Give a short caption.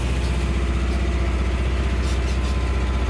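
Tractor engine heard from inside the cab, running steadily as the tractor drives across the field.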